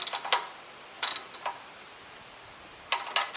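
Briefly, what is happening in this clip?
Socket ratchet wrench clicking in short bursts as a nut is tightened on the backhoe bucket's linkage bolt, with metal wrench clinks.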